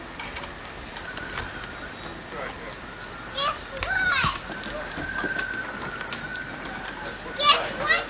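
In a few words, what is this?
children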